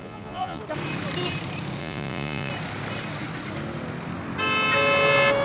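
Road traffic noise, with a vehicle horn giving one steady toot of about a second near the end, the loudest sound.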